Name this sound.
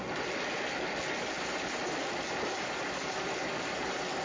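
blender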